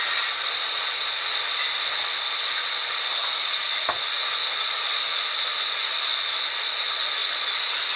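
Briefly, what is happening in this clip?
Sawmill band saw running and ripping lengthwise through a timber plank fed along its table: a steady, loud, high hissing whine of blade in wood that holds even throughout.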